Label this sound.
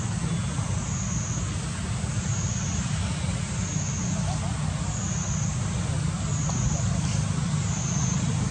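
cicadas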